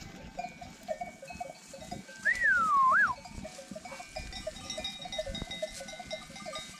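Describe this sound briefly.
A grazing flock of goats and sheep with bells clinking steadily. Two high wavering calls stand out.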